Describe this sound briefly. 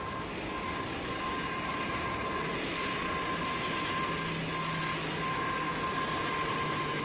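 Boeing 737-200's Pratt & Whitney JT8D jet engines running.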